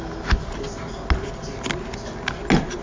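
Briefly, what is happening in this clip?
Trading cards and clear plastic card holders handled by hand.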